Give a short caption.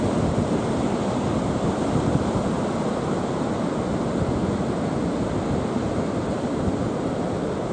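North Sea surf breaking and washing up on a sandy beach: a steady, unbroken rush.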